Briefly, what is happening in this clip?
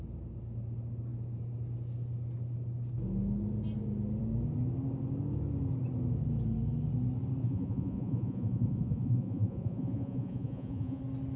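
Diesel engine of an Otokar Kent C12 city bus heard from inside the passenger cabin: a steady low hum, with the engine note rising as the bus pulls away.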